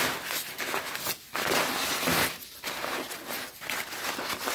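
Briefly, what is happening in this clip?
Thin plastic raincoat crinkling and rustling as a gloved hand gathers and squeezes its folds, in irregular bursts with a couple of short pauses.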